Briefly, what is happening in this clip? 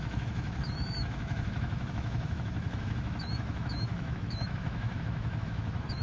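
Single-cylinder diesel tractor engines running steadily. A small bird chirps.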